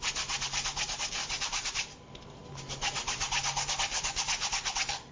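Lemon zest being grated: a fresh lemon rubbed quickly back and forth over a small handheld metal grater, rasping at about eight strokes a second, with a short pause about two seconds in.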